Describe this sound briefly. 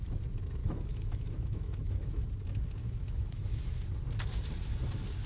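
Car driving on an unpaved gravel road, heard from inside the cabin: a steady low rumble of engine and tyres.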